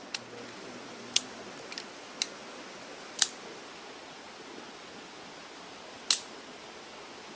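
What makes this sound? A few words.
clicks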